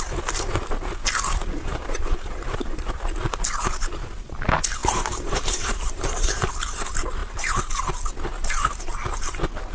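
Refrozen freezer frost being bitten and chewed, a dense, continuous run of crisp crunches and crackles.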